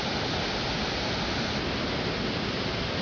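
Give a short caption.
Steady rushing of water falling over a river waterfall.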